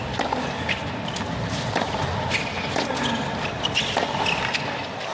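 Tennis ball being struck back and forth by rackets in a rally, sharp pocks roughly a second apart, with brief shoe squeaks on the court. Crowd noise swells near the end.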